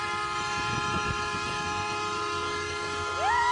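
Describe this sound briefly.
Several vehicle horns held down together in a steady, continuous blare.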